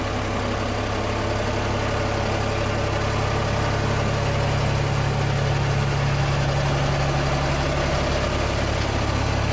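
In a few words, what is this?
tractor engine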